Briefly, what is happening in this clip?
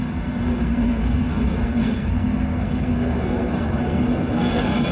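hvle diesel locomotive approaching and passing, its engine running with a steady low rumble that slowly grows louder.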